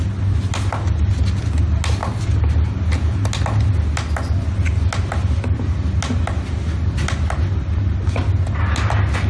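Push-buttons on a smart car-battery charger's front panel clicking as they are pressed again and again, most presses giving a quick pair of clicks, while the charge-current setting is stepped. A steady low hum runs underneath.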